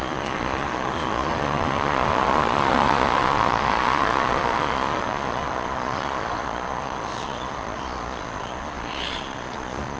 in the parking lot, traffic sound, early morning, birds chirping
Zoom H2n MS+XY